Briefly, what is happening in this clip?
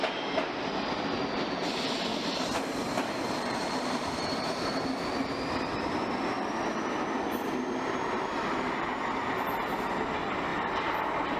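R32 subway train pulling out of an underground station and running off into the tunnel, its wheels clattering over rail joints with a steady loud rumble.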